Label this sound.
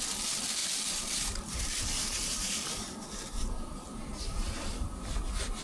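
knife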